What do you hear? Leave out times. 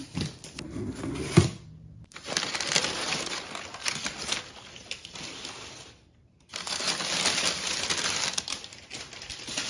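Crumpled kraft packing paper rustling and crinkling as it is handled and pulled out of a cardboard box.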